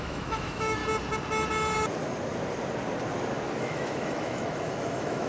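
Steady road traffic on a busy avenue, with a vehicle horn honking a few short times between about a half and two seconds in.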